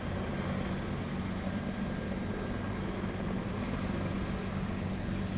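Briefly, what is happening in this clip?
Air ambulance helicopter running on the ground with its main rotor turning: a steady, even drone with a constant low hum and a thin high whine over it.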